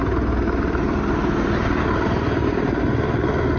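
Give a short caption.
Helicopter flying low.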